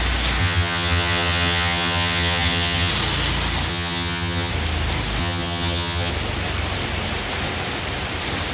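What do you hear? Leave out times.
Heavy monsoon rain falling steadily on a wet road and pavement.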